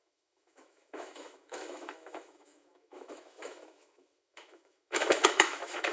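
Gift wrapping or packaging being handled, rustling and crinkling in several short bursts, with the loudest, longest bout about five seconds in, which also has a few dull knocks.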